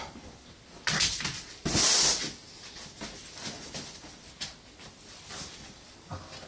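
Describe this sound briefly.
Springer spaniel puppy scuffling with a stuffed toy: scattered soft knocks and rustles.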